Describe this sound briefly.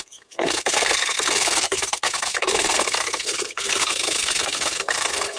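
Cloth scrubbing shampoo foam over the hard plastic trim of a car's boot sill.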